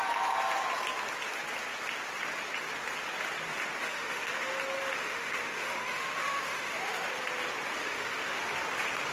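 Theatre audience applauding in a sustained dense ovation, with individual sharp claps standing out. Voices call out over it at the start and again near the end.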